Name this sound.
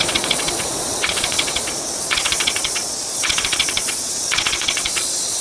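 toy fish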